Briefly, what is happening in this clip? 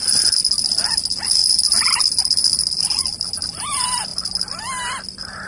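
White-breasted waterhens (ruak-ruak) calling in a run of short harsh calls.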